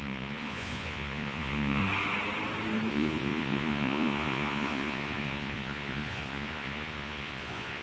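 A bus engine running nearby. Its pitch climbs a little about one and a half seconds in, holds, then eases off and fades toward the end.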